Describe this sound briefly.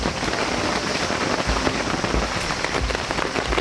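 Steady rain pattering on a tent's canvas overhead, a dense hiss of countless fine drop ticks.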